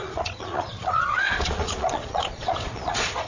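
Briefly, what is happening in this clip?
Chickens clucking, with a few longer calls, over close crunching and chewing of raw crisp vegetables such as winged beans.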